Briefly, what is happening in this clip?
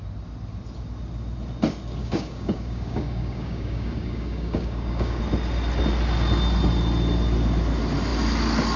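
Class 170 Turbostar diesel multiple unit pulling away over a level crossing, its diesel engines running under power and growing steadily louder.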